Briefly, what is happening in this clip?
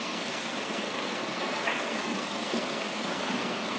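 Truck engine running steadily, driving a truck-mounted hydraulic crane.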